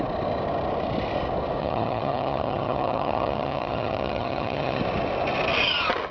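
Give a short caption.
RC motorcycle's motor whining as the bike speeds up and slows down, its pitch rising and falling several times over a steady rushing noise.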